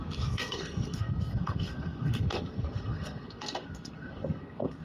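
Close-up eating sounds: chewing and wet mouth clicks from a person biting into boiled chicken, with a scatter of short sharp ticks, some of them light clinks of dishes or utensils.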